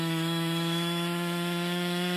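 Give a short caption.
Husqvarna 365 two-stroke chainsaw running at full throttle while cutting through a log.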